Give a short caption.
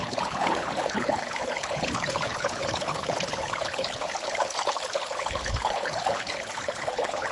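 Shallow cave stream water trickling and flowing steadily.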